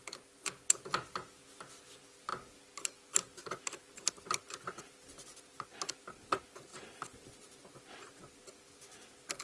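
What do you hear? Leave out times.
Irregular small metallic clicks and ticks as a piston ring compressor band is tightened a little at a time with a 10 mm wrench around a piston. The band is worked by hand in between to feel for a snug but still sliding fit.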